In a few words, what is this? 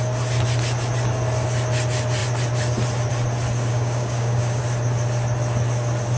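paper rubbing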